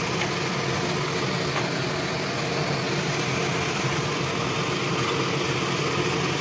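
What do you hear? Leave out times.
Steady low kitchen hum with several held low tones, unbroken throughout, while oil heats in a wok over a gas burner.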